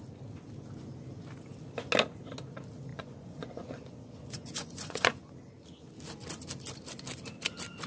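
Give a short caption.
Scales being scraped off a mirror carp with a serrated blade on a wooden chopping block: a rapid run of rasping scrapes and clicks.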